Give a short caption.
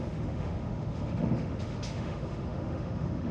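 Steady low rumble of a ship's engine running, with several heavy thumps.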